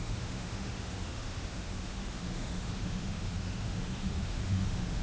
Cut Throat Lane, County Durham, UK - Underneath Sycamore Tree on Cut Throat Lane
Recording stood underneath large Sycamore Tree on Cut Throat Lane in County Durham. Wood Pigeon, Crows, insects and wind in leaves. Sounds of farm nearby. Recorded using Sony PCM-M10